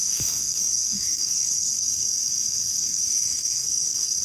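Steady high-pitched chorus of insects. About half a second in there is a soft rustle of dry leaves as mushrooms are picked from the leaf litter.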